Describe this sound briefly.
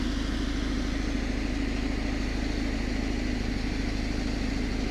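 Caterpillar D11 bulldozer's diesel engine running steadily under load as the dozer pushes dirt with its blade.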